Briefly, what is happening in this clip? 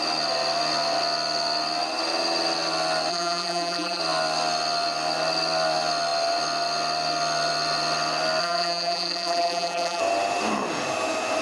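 Home-made tool post grinder, belt-driven by a sewing machine motor, running with a steady whine as its wheel grinds the 60-degree point of a steel dead center turning in a mini lathe.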